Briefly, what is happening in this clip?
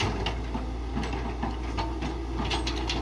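Diesel engine of a CAT 312BL hydraulic excavator running steadily at working speed, with its pitch wavering slightly under load. Over it come irregular clusters of sharp knocks and clatter from the bucket digging into rock and soil.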